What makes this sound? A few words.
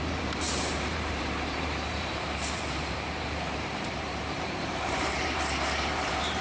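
truck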